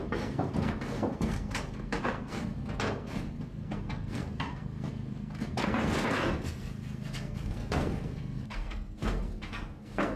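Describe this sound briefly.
Hand tin snips cutting through ribbed metal siding, a long irregular run of sharp crunching clicks as the blades bite through the sheet.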